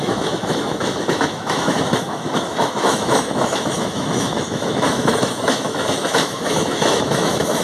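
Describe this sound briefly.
Amaravati Express passenger train running, heard from beside the coaches: a steady rumble of wheels on the rails with rattling clatter over the track.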